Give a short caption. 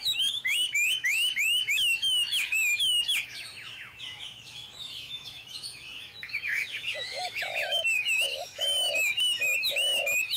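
Birds chirping and singing continuously in quick, varied, swooping notes.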